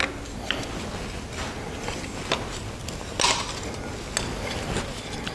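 A handful of scattered light metallic clicks and taps from a hand tool working on the McCormick Deering engine's rocker gear, the sharpest about three and a half seconds in.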